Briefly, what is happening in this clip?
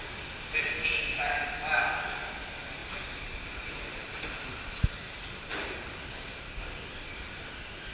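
Indoor RC dirt-track ambience: electric 17.5-turn short course trucks running practice laps.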